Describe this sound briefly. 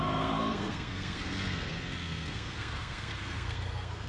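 Motorcycle engine under way, its pitch rising several times as it accelerates through the gears, over steady wind and road noise.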